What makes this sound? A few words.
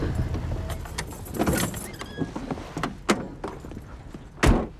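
car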